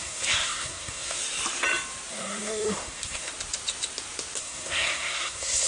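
Footsteps rustling through dry leaves and grass, with scattered light taps and clicks. About two seconds in there is one short pitched call, under a second long, that drops in pitch at its end.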